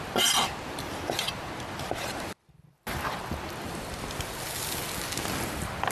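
A few sharp knife taps and a short scrape on a cutting board as cherry tomatoes are sliced, then a faint steady hiss with one more tap near the end.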